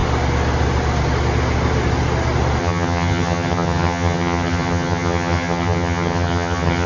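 Steady mechanical hum with a broad rushing hiss over it, unchanging in level, like machinery running continuously.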